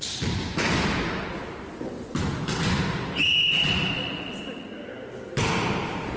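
Volleyball hits echoing in a gym: a series of sharp slaps of the ball off hands and floor, each fading out slowly. Near the middle a referee's whistle blows one steady note for about a second and a half, and then the slaps pick up again.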